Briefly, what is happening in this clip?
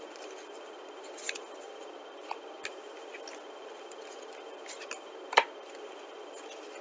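Playing cards being handled and laid down on carpet: faint scattered clicks and snaps of the cards, with one louder snap late on, over quiet room hiss.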